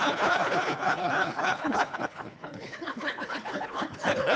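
Studio audience laughing, many voices at once.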